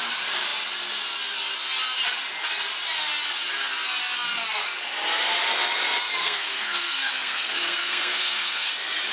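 Handheld circular saw cutting through wood, trimming the overhanging ends of boards flush. The motor's pitch sags and recovers as the blade loads up, with brief letups about four and a half seconds in and near the end.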